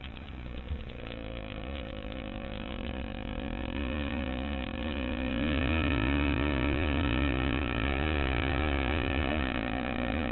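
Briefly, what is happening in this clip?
ATV engine running under way, mostly at a steady pitch.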